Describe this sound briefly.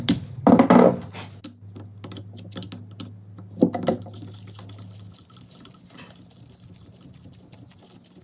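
A screwdriver and small metal parts clicking and clinking against the metal body and switch housing of a 1927 Black & Decker electric drill as it is taken apart by hand.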